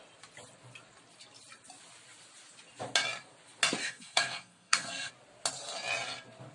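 Water and melted butter sizzling faintly in a hot wok, then from about three seconds in a metal spatula scraping and knocking against the wok in quick, loud strokes, a little under two a second.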